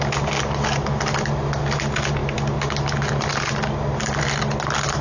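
Wax-paper wrapper of a 1990 Topps football card pack crinkling and crackling in the hands as it is peeled open and the cards are worked out, a run of small irregular crackles. A steady low hum lies underneath.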